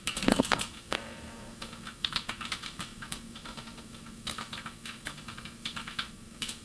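Typing on a computer keyboard: quick, irregular runs of key clicks broken by short pauses.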